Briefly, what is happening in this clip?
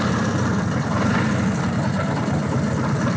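1947 Harley-Davidson motorcycle engine idling steadily through its newly fitted muffler, freshly revived after sitting over 60 years.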